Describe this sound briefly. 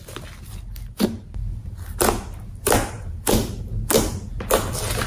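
Hands squeezing and kneading slime, making irregular sticky squelches with sharp little pops and crackles.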